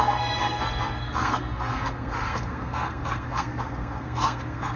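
Paintbrush scratching across canvas in quick short strokes, about three a second, as acrylic paint is laid on in short fur strokes.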